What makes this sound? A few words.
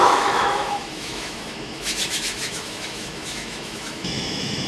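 gas stove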